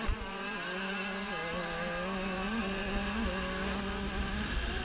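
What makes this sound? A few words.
motorcycle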